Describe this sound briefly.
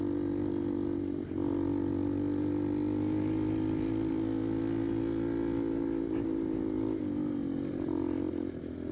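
Honda NXR 150 Bros's single-cylinder four-stroke engine running under way.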